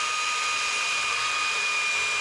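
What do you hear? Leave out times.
Cordless drill spinning a carbide burr, grinding down a welded-on washer on the CV axle's midshaft carrier bearing plate so the bolt clears a heat shield.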